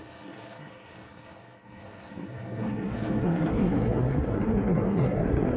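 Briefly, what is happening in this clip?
Rocket launch roar.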